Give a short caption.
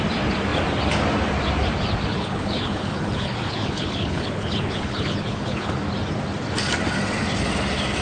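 Outdoor urban ambience: birds chirping among steady background noise.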